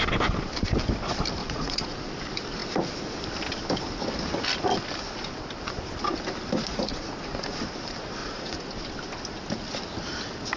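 Scuba gear being handled on a wooden boat: irregular knocks, clicks and rubbing as a diver works his harness, hoses and straps, with a few heavier thumps near the start over a steady hiss.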